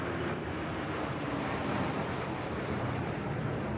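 Loud, steady engine rumble of heavy parade machinery, with a faint tone that slowly falls in pitch.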